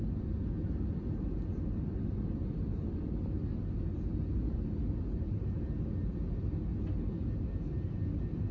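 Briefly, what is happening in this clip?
Airbus A321 jet engines at takeoff thrust, heard from inside the passenger cabin: a loud, steady deep rumble with a faint high whine, through the takeoff and initial climb.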